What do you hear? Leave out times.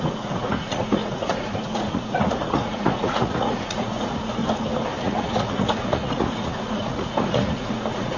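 Hailstones as large as 5 cm pelting hard surfaces in a heavy shower.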